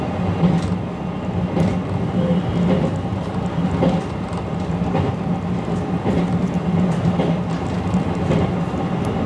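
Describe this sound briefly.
Izukyu Resort 21 electric train running at speed, heard from the front of the train: a steady running hum with the clickety-clack of the wheels over rail joints.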